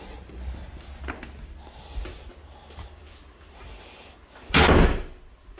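A house door being shut, with one loud bang about five seconds in and a few faint clicks before it.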